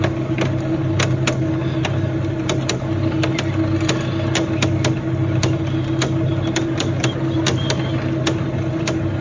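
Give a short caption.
Open cable lift running in a volcanic shaft: its machinery gives a steady hum, overlaid by many small clicks and rattles.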